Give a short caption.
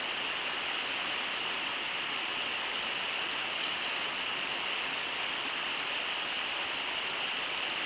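River water rushing steadily, an even hiss with no splashes or other events standing out.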